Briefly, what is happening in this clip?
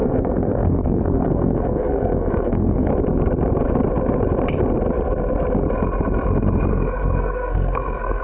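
Wind buffeting the microphone of a camera on a moving bicycle, a loud steady rumble mixed with the clicks and rattle of riding over pavement.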